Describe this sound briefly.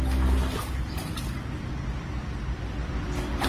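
A Belgian Malinois splashing through a shallow pool.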